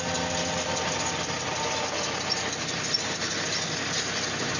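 Tractor engine running steadily together with a Bharat Baler 9060 round baler's machinery, a continuous mechanical noise.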